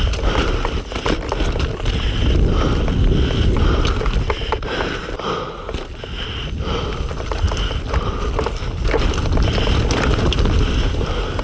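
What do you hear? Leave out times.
Mountain bike descending a rocky downhill trail: a constant clatter and rattle of tyres and frame over rock, with a heavy low rumble underneath.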